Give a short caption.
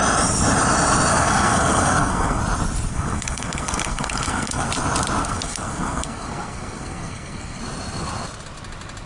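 Gas canister camping stove burning with a steady hiss under a pot of water coming to the boil.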